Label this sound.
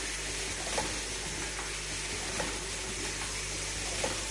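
assembly machine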